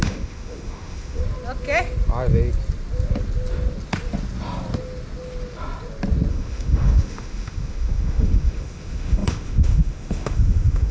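A volleyball being struck by hand: three sharp slaps a few seconds apart, over a low rumble of wind on the microphone.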